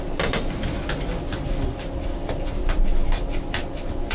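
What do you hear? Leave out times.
Trading cards being flipped through by hand: irregular soft flicks and clicks of card stock, over a faint steady room hum.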